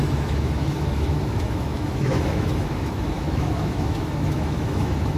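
Steady low outdoor rumble, with a single short knock about one and a half seconds in.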